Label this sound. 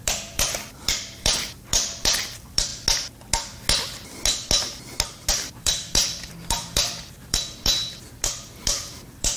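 ratchet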